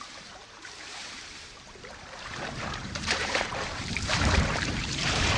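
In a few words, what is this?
swimming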